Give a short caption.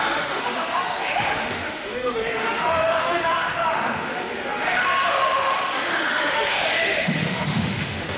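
Balls bouncing on the hard floor of a large sports hall, mixed with many players' overlapping shouts and calls as they play.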